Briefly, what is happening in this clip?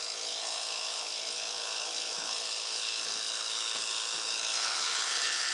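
Electric dog-grooming clippers running with a steady buzzing hum while trimming a dog's face.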